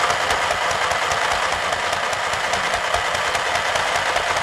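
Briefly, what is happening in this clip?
Michley Double Stitch mini sewing machine running continuously on its run button, its small motor and needle making a steady, fast rattle as it stitches a seam through white fabric.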